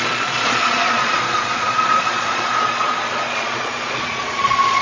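Tri-ang Blue Pullman model train's electric motor running round the track with a steady high whine over a hiss, its pitch dipping slightly near the end. The whine is normal for this old Tri-ang set.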